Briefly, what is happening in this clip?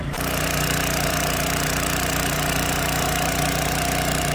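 Small boat's outboard motor running steadily with an even hum.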